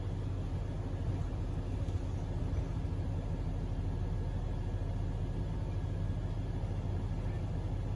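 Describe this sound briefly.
Steady low rumble and hum of a moving road or rail vehicle, heard from inside its cabin while riding.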